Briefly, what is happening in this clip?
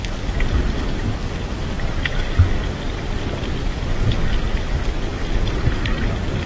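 Muffled underwater sound picked up by a submerged camera: a low rumble of moving water that swells and eases, with scattered faint clicks and crackles.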